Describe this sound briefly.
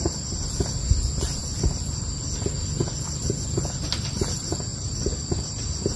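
Crickets trilling steadily in two high, even tones, with scattered small crackles and ticks from the wood embers under a duck roasting on a bamboo spit.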